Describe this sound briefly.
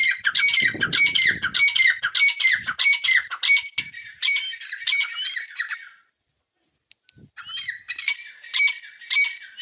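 Grey francolin (teetar) calling.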